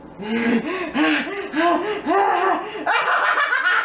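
A woman laughing: a cackle of about six short rising-and-falling syllables, a little under half a second apart, starting about half a second in.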